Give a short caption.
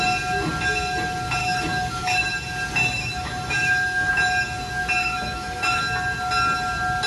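Jeddo Coal Co. No. 85, a small 0-4-0 steam tank engine, running slowly under steam with rough exhaust chuffs and a steady high-pitched whine held over them.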